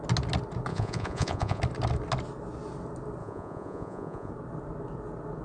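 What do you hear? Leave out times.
Typing on a computer keyboard.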